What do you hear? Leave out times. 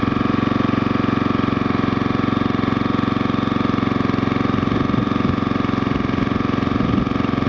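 A motorized bicycle's 5 hp Briggs & Stratton single-cylinder lawnmower engine running steadily under way.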